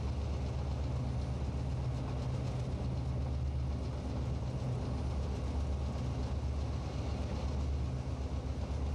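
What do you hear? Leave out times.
Taiwan Railway R123 diesel-electric locomotive's engine running with a steady, loud low hum and no letup.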